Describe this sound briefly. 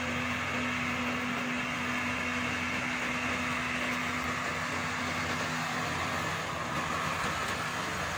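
Loaded Hino FG8J cargo truck's diesel engine running steadily as the truck drives slowly past, mixed with light road traffic.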